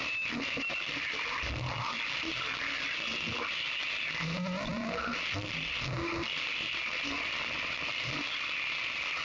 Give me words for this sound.
Sound effects > Other mechanisms, engines, machines
Static sound
Made back in June 2024. I apologise for not being active since 6+ months.